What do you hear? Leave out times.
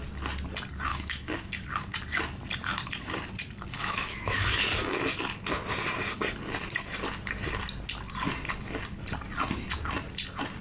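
Close-up crunching of ice with basil seeds frozen in it, being bitten off and chewed in repeated crisp cracks.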